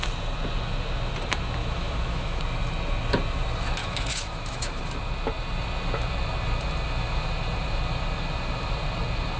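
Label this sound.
fan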